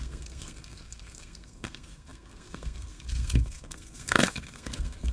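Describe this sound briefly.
Hands crushing and crumbling dry blocks of dyed gym chalk: an irregular run of crisp crunches and crackles as the blocks break apart into powder.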